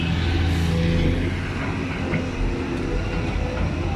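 Caterpillar 320D tracked excavator's diesel engine running steadily as the machine swings with its bucket raised.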